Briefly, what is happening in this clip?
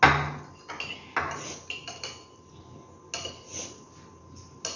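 Metal forks clinking and scraping against noodle bowls as two people eat, a handful of sharp clinks spread out.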